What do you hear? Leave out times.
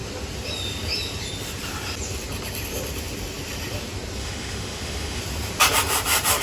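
A small hobby-knife blade shaving a glued-on balsa wood strip, trimming it to shape.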